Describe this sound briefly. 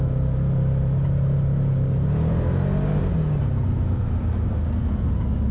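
Can-Am Maverick X3 side-by-side's turbocharged three-cylinder engine running steadily along a dirt trail, heard from the cab. Its pitch drops and climbs again a few times as the throttle is eased off and reopened.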